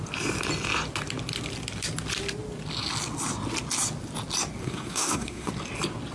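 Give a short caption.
Close-miked biting and chewing on a large mouthful of seafood: irregular wet, crunchy mouth clicks and crackles.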